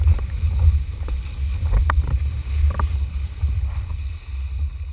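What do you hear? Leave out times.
Wind buffeting a boom-mounted GoPro's microphone, with water rushing and spray and chop knocking against the camera as a formula windsurf board sails fast.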